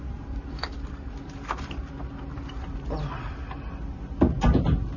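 Top cover panel of an Acson Ecocool air-conditioner outdoor unit being lifted off and set down: a few light clicks, then a louder knock and clatter about four and a half seconds in, over a steady low hum.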